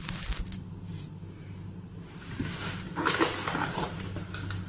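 Rustling and scraping handling noises in two bursts, the second about halfway through and stronger, over a steady low hum.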